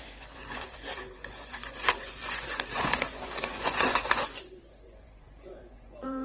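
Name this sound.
cling film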